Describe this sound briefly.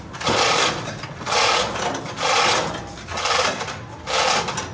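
Sawmill saw cutting through a large trembesi (rain tree) log.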